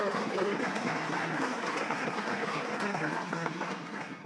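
A roomful of seated guests applauding, a dense clapping that dies down near the end.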